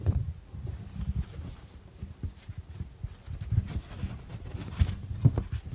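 A book handled close to a microphone as its pages are turned: irregular low knocks and bumps, with a few short rustling clicks.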